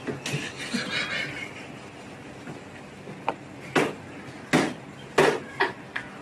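About six short, sharp taps and knocks, spaced unevenly through the second half, over quiet room noise.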